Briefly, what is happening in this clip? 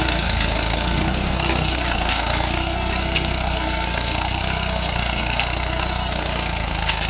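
Fiat 480 tractor's three-cylinder diesel engine running steadily under load while pulling a disc harrow through a field, with a wavering engine tone.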